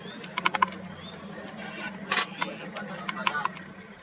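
Camera shutters firing in short bursts of clicks, about a second in and again twice in the second half, over a low steady hum. The sound fades out near the end.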